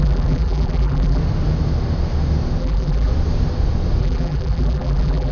inner yard window, Piazza Cornelia Romana, Trieste, Italy - afternoon quietness
(SD702, NT1A AB)
7 September 2013, 15:05